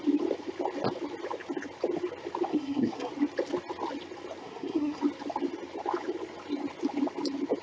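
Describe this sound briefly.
Small creek trickling and gurgling over rocks, an irregular steady patter of water.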